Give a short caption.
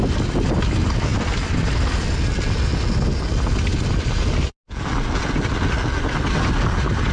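Dirt bike engine running while riding over a rough track, heavily mixed with wind buffeting on the bike-mounted microphone.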